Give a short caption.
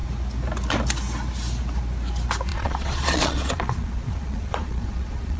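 Scattered light plastic clicks and knocks as an IBM ThinkPad 701c laptop is handled by hand.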